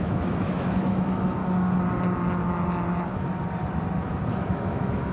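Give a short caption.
Suzuki Swift race cars' engines running at speed on track.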